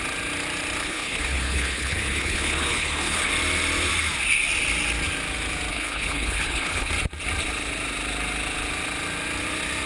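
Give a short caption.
Go-kart engine heard from an onboard camera on the kart, its note rising and falling as it accelerates and brakes through the corners.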